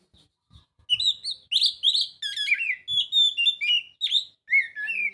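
Oriental magpie-robin (kacer) singing a rapid, varied run of whistled notes, starting about half a second in after a short pause.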